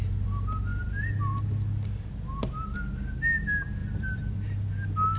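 A person whistling a tune in short, stepping notes over a steady low hum, with a single sharp click about two and a half seconds in.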